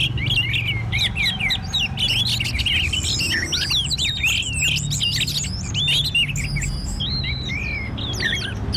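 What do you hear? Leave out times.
Several orange-headed thrushes (anis merah, Geokichla citrina) singing at once. It is a loud, unbroken stream of rapid, varied whistled phrases and chatter, with the songs overlapping.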